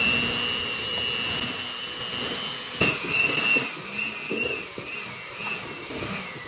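Electric hand mixer running, a steady high motor whine as its wire beaters churn flour into thick cookie dough in a stainless steel bowl. About two and a half seconds in there is a knock, and from then on the whine wobbles in pitch as the beaters work through the stiff dough.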